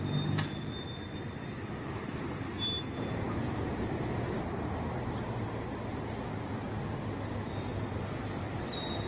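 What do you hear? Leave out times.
Diesel city buses running and passing in street traffic.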